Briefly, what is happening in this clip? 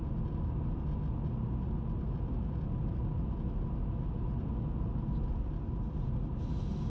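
Steady road and engine rumble inside a car's cabin while driving along an open road, with a thin steady whine underneath.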